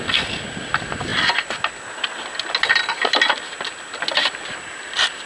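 Scattered light clicks, taps and knocks of a freshly caught sheepshead and fishing gear being handled on a boat deck, the sharpest a little under three seconds in.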